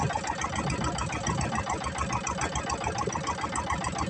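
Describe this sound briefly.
A small fishing boat's engine running under way at trolling speed, with a rapid, even chugging.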